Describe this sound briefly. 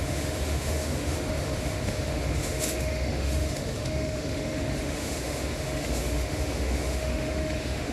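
Steady low rumble of outdoor urban background, like road traffic, with a faint steady hum and a few light ticks.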